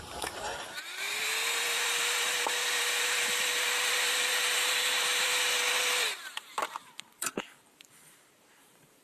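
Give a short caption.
Milwaukee electric heat gun switched on. Its fan spins up with a short rising whine.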